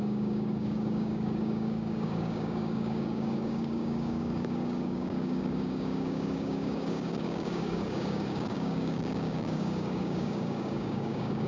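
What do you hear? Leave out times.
LS1 V8 engine of a 1993 Mazda RX-7, heard from inside the car on track. After a quieter lift off the throttle it accelerates hard.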